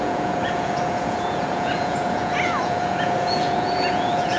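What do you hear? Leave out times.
Outdoor birds chirping on and off.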